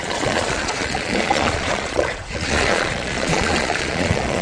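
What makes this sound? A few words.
lake waves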